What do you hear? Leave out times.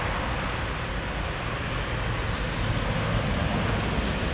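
Steady outdoor rumble of distant road traffic.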